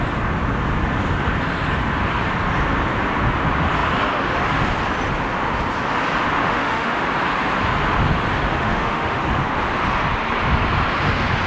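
Twin-engine Boeing 767 jet engines at takeoff power, a steady rushing noise with a low rumble as the airliner rolls and lifts off. The low rumble drops away near the end.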